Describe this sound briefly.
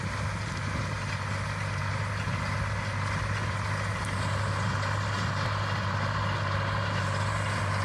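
Tractor's diesel engine running steadily under load as it pulls and drives a small baler, with a constant low hum that grows louder as the machine comes closer.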